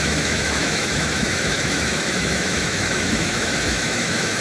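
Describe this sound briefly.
A steady, even hiss that holds at a constant level, with no distinct events.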